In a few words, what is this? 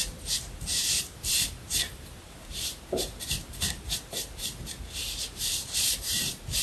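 paint brush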